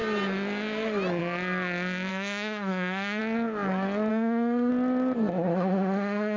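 Rally car engine, a Peugeot 208, driven hard: the revs climb and dip several times with throttle lifts and gear changes, with a sharp drop in revs about five seconds in.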